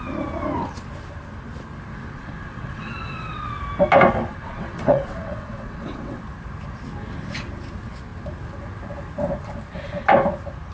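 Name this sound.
wobble board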